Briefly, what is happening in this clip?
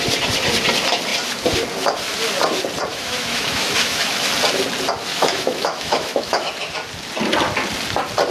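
Wok cooking: a metal ladle clanks and scrapes against a wok, with rapid knocks throughout, while food sizzles in hot oil.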